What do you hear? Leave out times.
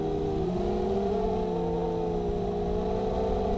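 A 250-size FPV racing quadcopter's four brushless motors spinning 5040 propellers, heard from the onboard camera: a buzzing whine of several close tones that dips and swoops back up in pitch several times as the throttle is worked, over a rough low noise of prop wash and wind.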